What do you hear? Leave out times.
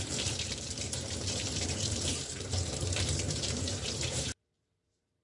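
Kitchen tap running into a stainless-steel sink to rinse green leaf lettuce.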